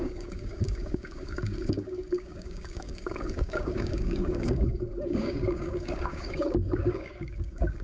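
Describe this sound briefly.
Muffled rushing and gurgling of water heard underwater through a submerged camera.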